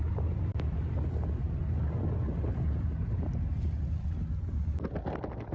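Strong wind buffeting the microphone, a loud steady low rumble, with a few knocks near the end.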